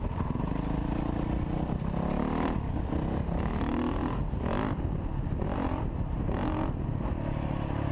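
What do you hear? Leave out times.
Dirt bike engine revving hard, its pitch rising and falling again and again as the throttle is opened and shut through the turns.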